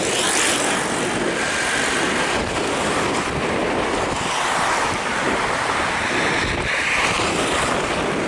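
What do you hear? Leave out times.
Road traffic: cars and motor scooters running and passing on a city street.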